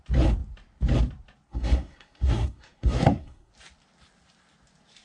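Fleshing knife being drawn down a raccoon hide over a wooden fleshing beam, scraping off fat. Five rhythmic strokes, each a scrape with a dull thud from the beam, stop about two-thirds of the way through.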